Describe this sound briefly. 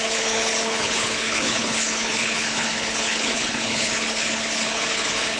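Hydraulic waste paper baler running: its electric motor and hydraulic pump make a steady hum with a few constant tones over an even machine noise.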